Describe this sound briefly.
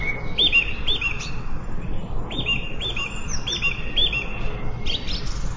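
Several songbirds singing, a busy mix of short repeated whistled notes and fast high trills.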